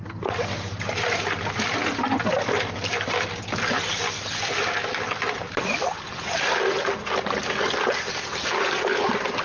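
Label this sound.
pouring water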